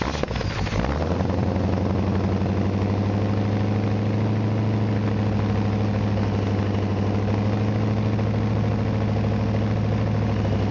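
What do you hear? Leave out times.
A 1984 Corvette's 5.7-litre Cross-Fire Injection V8 with straight-pipe exhaust, just started.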